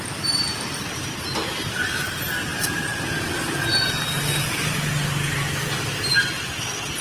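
Road traffic: vehicle engines running close by in slow-moving traffic. About one and a half seconds in there is a thin high squeal lasting roughly two seconds, and after it a louder low engine drone.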